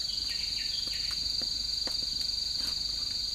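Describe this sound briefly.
Chorus of forest insects: a steady high-pitched buzz, with scattered sharp knocks and clicks over it.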